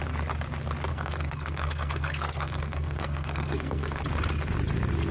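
Hands groping and splashing in a shallow, muddy water hole: irregular wet clicks, drips and squelches, with louder sloshing about four and a half seconds in, over a steady low hum.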